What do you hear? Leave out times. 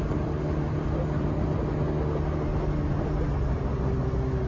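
An engine running at speed with a steady drone.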